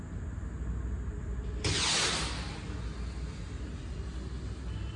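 Firework sky rocket launching from a bottle: a sudden loud whoosh about two seconds in that fades away within about a second.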